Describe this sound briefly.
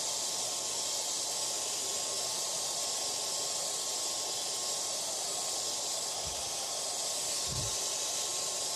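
Hair dryer running steadily: an even rushing hiss of blown air with a faint steady whine from the motor. A few brief, dull low thumps are scattered through it.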